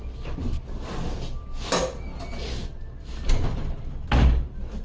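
A few scattered knocks, with a heavier bang about four seconds in.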